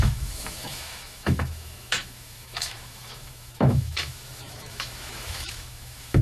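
Sharp clacks and knocks of casino chips and dice on a craps table, about seven separate hits spaced irregularly, the loudest near the end.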